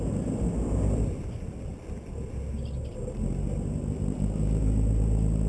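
Sportfishing boat's engine running with a loud low rumble, surging louder twice and easing off sharply near the end as the throttle is pulled back.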